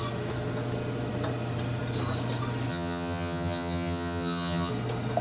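Steady low hum of a slowly turning cutaway Packard 4M-2500 V12 marine engine, driven by an electric motor, with faint light ticks from its valve gear and a short high squeak recurring about every two seconds.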